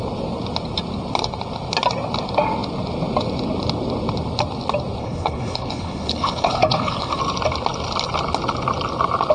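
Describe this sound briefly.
Hot sake being poured.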